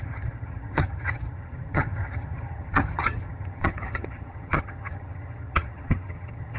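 Repeated chopping blows from a long-handled tool into the root of a castor bean plant, about one strike a second, seven sharp hits followed by two lighter ones near the end.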